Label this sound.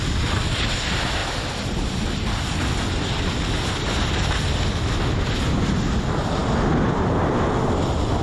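wind noise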